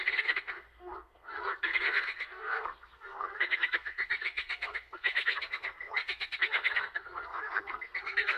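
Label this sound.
frog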